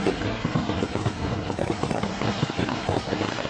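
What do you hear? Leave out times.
Fireworks display finale.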